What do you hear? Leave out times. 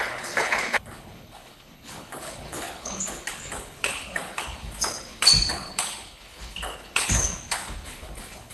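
Table tennis rallies: the ball clicking sharply off the bats and bouncing on the table in quick back-and-forth runs, with short pauses between points.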